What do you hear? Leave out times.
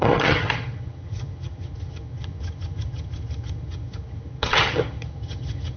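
Sharp clicks and taps of small phone parts and tools being handled and set down on a work mat during an iPhone 6 teardown.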